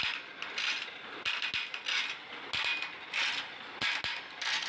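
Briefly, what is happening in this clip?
Automatic saw-blade sharpening machine working along a band saw blade.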